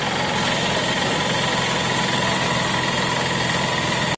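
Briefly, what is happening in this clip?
Engine running and road noise heard from inside a moving auto-rickshaw.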